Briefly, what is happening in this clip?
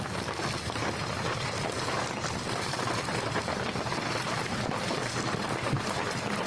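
Heavy rain falling steadily on the tent.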